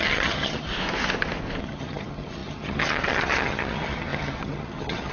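Footsteps of a person walking across a classroom floor, a few soft irregular scuffs and taps over a steady videotape hiss.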